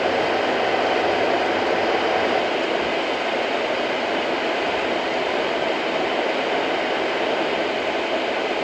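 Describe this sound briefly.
Steady rushing noise inside a car cabin, an even hiss that holds constant while the car slows and stops at a toll booth.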